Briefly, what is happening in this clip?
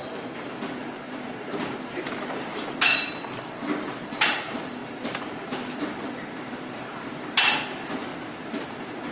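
Racquetball rally: the hollow rubber ball cracking off racquets and the court walls in a few sharp hits, echoing in the enclosed court.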